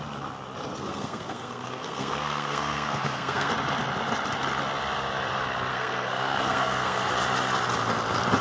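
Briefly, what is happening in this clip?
Electric airboat's caged propeller approaching with a steady pitched hum that grows louder, mixed with the rough noise of its aluminium hull pushing through broken ice.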